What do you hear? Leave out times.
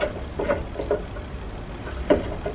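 Aluminium bearing block clacking into place in the milled slot of an aluminium gantry side.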